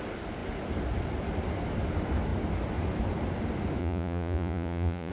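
Wind gusting across the microphone, with ocean surf rushing steadily underneath.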